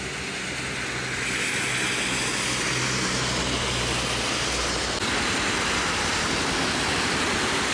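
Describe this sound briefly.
Steady hiss of rain and traffic on wet city streets, with tyres swishing through water and vehicle engines passing.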